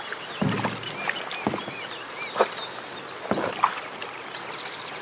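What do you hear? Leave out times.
A small boat on the water.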